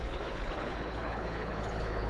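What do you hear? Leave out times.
Toyota four-wheel-drive pickup driving a rough stony track.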